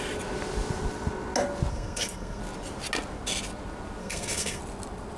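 Foam slices being handled: a sharp knock about a second in, another about two and a half seconds in, and several short squeaky rubs of foam against foam.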